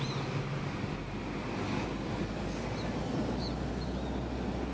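A moving vehicle: a steady rush of wind noise over a low, even engine hum.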